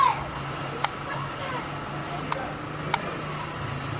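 Three short, sharp cracks, about a second, two and a half and three seconds in, over a steady low hum.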